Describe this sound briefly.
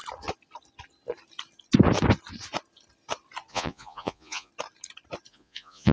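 Close-up chewing and mouth sounds of people eating rice and mutton curry by hand.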